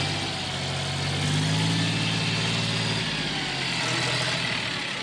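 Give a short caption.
John Deere 5105 tractor's three-cylinder diesel engine running after start-up.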